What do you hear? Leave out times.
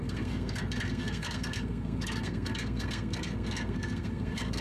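SureFlow electric drain cleaning machine running steadily.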